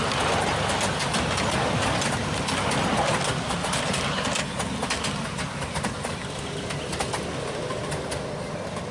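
A 7¼-inch gauge miniature diesel locomotive running past with its passenger cars, its engine humming under a stream of sharp clicks and clatter from the wheels on the track. It grows fainter as the train draws away, then drops off suddenly near the end.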